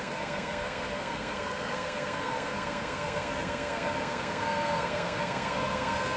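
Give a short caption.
Pair of Freightliner Class 86 25 kV AC electric locomotives approaching and drawing alongside with a freight train, their motors and blowers giving a steady hum and whine that grows louder.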